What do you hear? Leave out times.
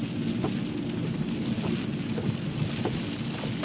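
Car driving slowly on a snow-covered road, heard from inside the cabin: a steady low rumble of engine and tyres, with scattered irregular clicks and crackles.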